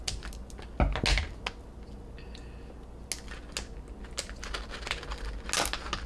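A plastic pickle pouch rustling and crinkling as it is snipped with scissors and pulled open by hand: a scatter of sharp clicks and crinkles, loudest about a second in and again near the end.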